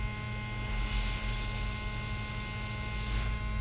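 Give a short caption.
Steady electrical mains hum with several faint, steady whining tones over a light hiss.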